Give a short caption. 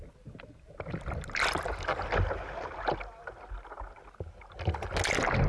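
Sea kayak repeatedly capsizing and rolling back upright.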